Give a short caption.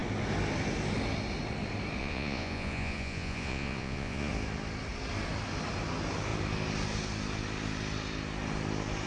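Airbus A320-214's twin CFM56-5B turbofan engines at takeoff thrust as the jet rolls, lifts off and climbs away: a loud, steady rush of engine noise with a high whine running through it.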